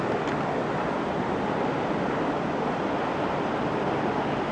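Fast brown water rushing and churning steadily through a concrete channel and basin at a hydroelectric plant.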